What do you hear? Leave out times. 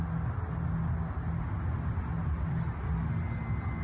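Road and wind noise of a moving car heard from inside the cabin.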